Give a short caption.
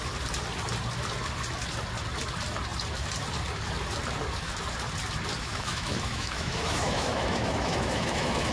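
Gusty wind with a rain shower falling.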